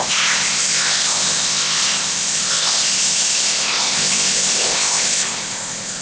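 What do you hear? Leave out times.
Water spray from a hand-held spray gun hitting a screen-printing screen inside a washout booth, rinsing off degreaser. A couple of knocks come first.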